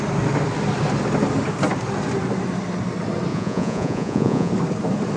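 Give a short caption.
Loaded concrete mixer truck's diesel engine running steadily, with a faint high whine that rises and falls.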